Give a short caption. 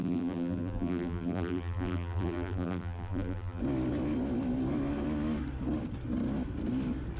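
Off-road dirt bike engine ridden hard on a trail, its pitch rising and falling continuously as the throttle is worked on and off. There are occasional knocks.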